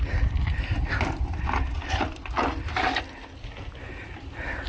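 Mountain bike rolling over rough, rocky ground: irregular clicks and rattles over a low wind rumble on the microphone, thinning out after about three seconds.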